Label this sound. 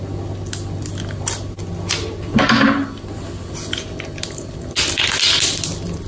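plastic bag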